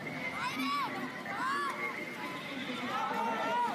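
Children shouting and cheering over a babble of voices, with several high-pitched yells that rise and fall.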